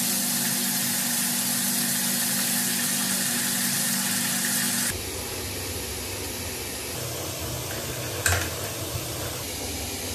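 Bath tap running, water pouring steadily into a filling bathtub; it cuts off about four and a half seconds in. A low steady hum follows, with one sharp click a few seconds later.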